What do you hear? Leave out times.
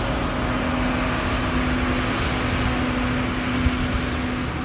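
Claas Jaguar forage harvester with its MAN V8 engine chopping maize, and a tractor pulling a silage trailer alongside and past. A steady mix of engine drone and machine noise.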